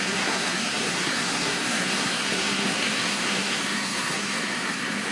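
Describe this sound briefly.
A motor running steadily, with a constant low hum, under water churning and splashing in the fish holding tanks on the lorry.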